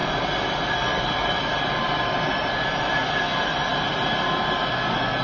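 Idling diesel engine sounds from the DCC sound decoders of OO gauge model locomotives, played through their small speakers: a steady hum with a few held tones over a hiss.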